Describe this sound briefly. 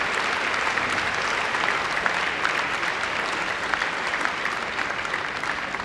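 A large crowd applauding.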